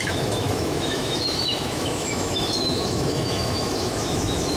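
Small songbirds chirping with short, high notes, scattered mostly through the middle, over a steady low outdoor rumble.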